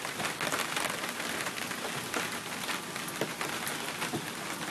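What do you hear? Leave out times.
Steady rain falling, with many scattered sharper drops tapping throughout.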